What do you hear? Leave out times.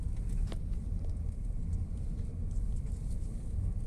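Steady low rumble of a car driving over a packed-snow road, heard from inside the cabin.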